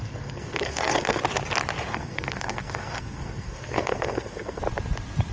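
Edamame pods squeezed and split open by hand, giving a run of crunchy snapping and crinkling from about half a second in, with a shorter burst a little later, as the beans are popped out into a mess tin of rice and water.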